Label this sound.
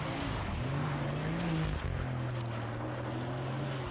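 pickup truck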